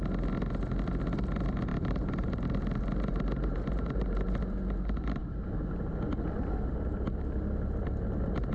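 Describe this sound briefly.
Racing go-kart engine running hard through a lap, heard close up from a camera mounted on the kart.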